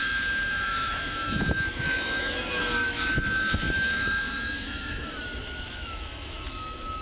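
Electric motor and propeller of a small foam RC airplane whining steadily at high throttle, the pitch easing down a little about five seconds in. Wind buffets the microphone with a low, gusty rumble.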